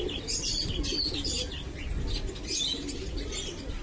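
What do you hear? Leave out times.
Pigeons cooing in a loft, wavering low calls repeated throughout, with short high chirps of other birds scattered over them.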